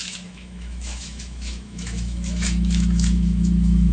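A low, steady hum that grows louder from about halfway through, with faint clicks and rustles of a microphone being handled.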